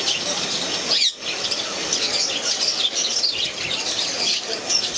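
Many caged birds chirping and chattering together, a dense overlapping mix of short high chirps, with a brief break about a second in.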